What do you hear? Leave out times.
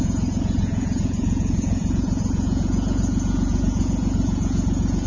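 Minivan engine idling with a steady, rapid exhaust putter, through a muffler that has a hole in it.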